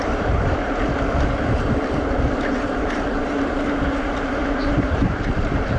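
Wind buffeting the microphone of a moving rider, with a steady rumble of the ride underneath and a faint hum that fades a little over four and a half seconds in.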